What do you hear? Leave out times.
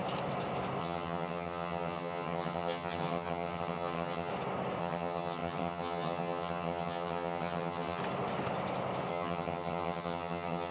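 KiHa 183 series diesel railcar idling with a steady hum, heard from inside the car while it stands at the station.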